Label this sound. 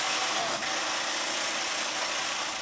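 impact wrench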